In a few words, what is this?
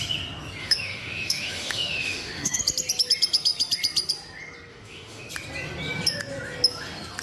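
lovebird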